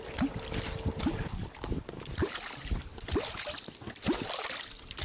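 A catfish kwok striking the water about once a second, each stroke a deep, hollow gulping pop with a quick pitch glide and a splash. This is the rhythmic 'kwokking' used to draw a catfish up from the bottom.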